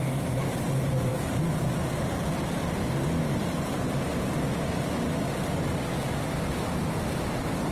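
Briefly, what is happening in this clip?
Pressure washers running, a steady low motor hum under the continuous hiss of water jets spraying onto motocross bikes.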